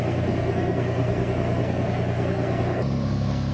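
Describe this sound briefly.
Small motorboat's engine running steadily, a constant hum heard from aboard.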